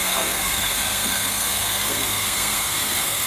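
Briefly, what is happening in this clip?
Handheld hot-air plastic welding gun running, its blower giving a steady hiss with a faint high whine.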